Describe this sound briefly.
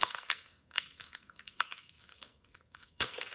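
Hands stretching, folding and pressing glossy slime: irregular sticky crackles, snaps and squishes in uneven bursts.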